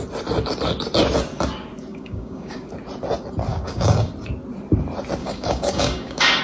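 Knife cutting and scraping through a cusk's skin and flesh on a wooden cutting board while the fish is filleted: a run of irregular scratchy strokes.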